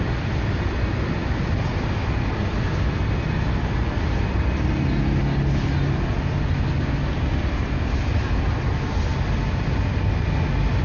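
Steady rumble and hiss of bakery machinery running, with a low droning hum that comes in about halfway through for a few seconds.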